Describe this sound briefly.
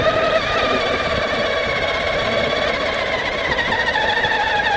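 Traxxas Summit RC truck's electric motor and drivetrain whining under throttle.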